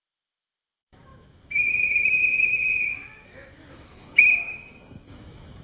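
A whistle blown twice: one steady, high-pitched blast of about a second and a half starting about one and a half seconds in, then a shorter, sharp blast about a second later.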